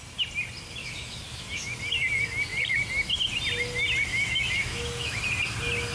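Outdoor nature ambience: several birds chirping and singing in quick repeated notes over a steady low rumble. In the second half a short low hoot repeats about once a second.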